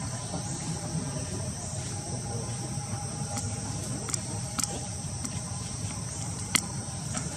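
Steady high chirring of insects, with a few sharp clicks scattered through it, the loudest about six and a half seconds in.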